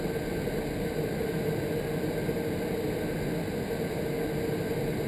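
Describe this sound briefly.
Vertical wind tunnel's airflow rushing steadily through the flight chamber of an indoor skydiving tunnel, with a steady mid-pitched hum running under it.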